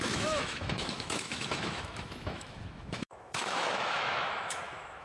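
Shotgun shots: a loud blast just after the start and another about three and a half seconds in, each with a long fading echo, and a fainter shot in between.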